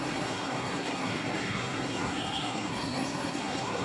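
Busy fairground din: many voices mixed over a steady low mechanical hum, holding at a constant loud level.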